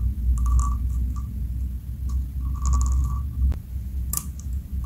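Metal scissors clicking and crunching as they cut into the plastic tip of a syringe, in several short snips, the sharpest about four seconds in, over a low handling rumble.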